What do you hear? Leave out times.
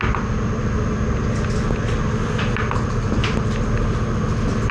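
Rotary encoder knob clicking as it is turned and pressed to step through a controller's menu.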